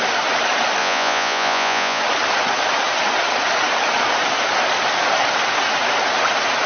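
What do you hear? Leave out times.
River water rushing and splashing in the wake of a moving boat: a steady, even wash that holds the same level throughout.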